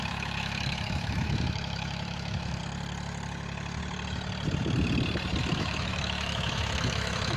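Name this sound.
tractor engine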